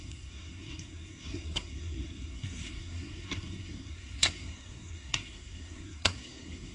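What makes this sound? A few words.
clicks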